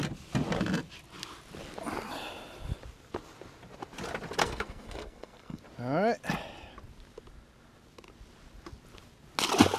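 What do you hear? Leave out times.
Irregular knocks and clunks of gear being handled in an aluminum jon boat, with water sloshing against the hull.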